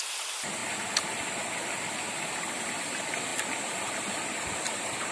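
Steady outdoor background hiss, like distant running water, with a couple of faint clicks from eating rice and omelette by hand.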